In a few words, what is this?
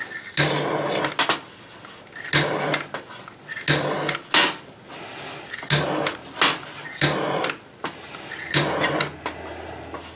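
butane torch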